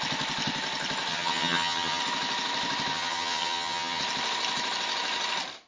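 Domestic sewing machine running at a steady speed, stitching through the layers of a quilt with rapid, even needle strokes and a faint motor whine. It cuts off suddenly a little over five and a half seconds in.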